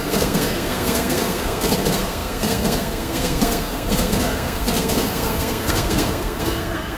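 Busy railway station concourse ambience: a steady low rumble with frequent irregular clicks and taps.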